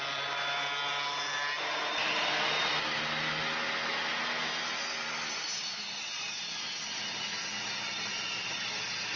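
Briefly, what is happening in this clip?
Electric woodworking machines cutting driftwood: a benchtop jointer-planer planing a log.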